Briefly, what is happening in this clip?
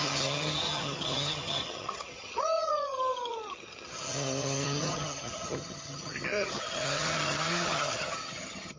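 Gas chainsaws running under load while cutting notches into hewn logs. The engine pitch rises and falls with the throttle.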